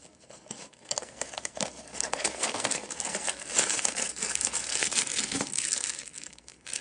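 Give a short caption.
Plastic wrapping and packaging crinkling and tearing as a toy blind box is opened by hand, in uneven bursts with a few short pauses.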